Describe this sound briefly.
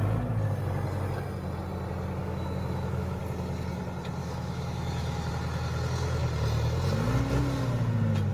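Farm tractor's diesel engine running under load as it pulls a disc ridger through the soil.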